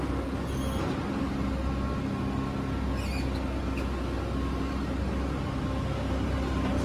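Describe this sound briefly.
Steady drone of heavy machinery running inside a tunnel under construction: a low, unbroken hum holding several steady tones.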